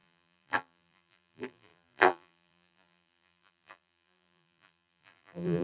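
Marker pen striking and sliding on a whiteboard as arrows are drawn: four or five short, sharp strokes at uneven intervals, the loudest about two seconds in.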